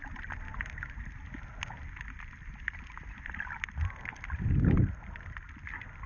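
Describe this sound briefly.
Muffled water sloshing and gurgling around a GoPro Session camera held just under the surface.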